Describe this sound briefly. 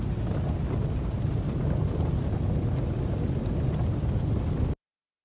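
A large fire burning.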